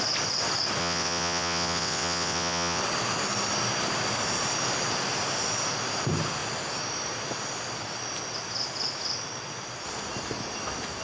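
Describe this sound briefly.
Night insects chirring steadily in several high, unbroken tones.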